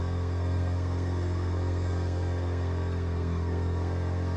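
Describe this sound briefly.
Fuel-injected Honda EU3200i inverter generator's engine running hard under heavy electrical load.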